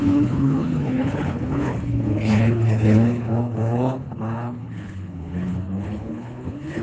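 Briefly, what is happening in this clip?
Car engines revving hard while drifting: the pitch swings up and down over and over.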